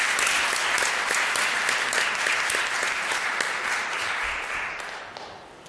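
Audience applauding, a steady patter of many hands clapping that fades out near the end.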